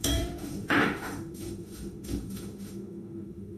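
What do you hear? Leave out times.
Steel spoon scraping and knocking against a kadai while stirring flattened rice (poha) being crisped in a little oil. There are several short scrapes and taps.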